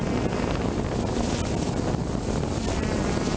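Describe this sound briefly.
Steady wind rumble buffeting the microphone of a camera carried aloft by a flying drone, with a faint high whine from the drone's spinning propellers.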